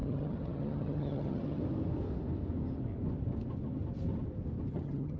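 A small car's engine and road noise heard from inside the cabin while driving, a steady low rumble.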